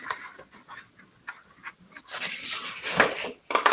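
Paper rustling and handling noise as the pages of a picture book are turned and the book is moved about, in a few short scratchy bursts, the loudest a little after three seconds in.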